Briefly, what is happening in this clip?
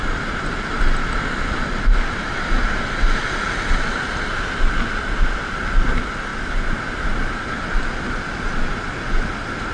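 Ocean surf washing and foaming in the shallows as a steady hiss.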